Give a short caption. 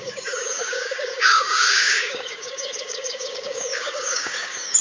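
Black grouse cocks lekking.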